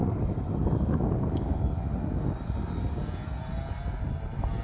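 Wind rumbling on the microphone of a moving bicycle. From about halfway in, a faint engine tone joins it, rising slowly in pitch.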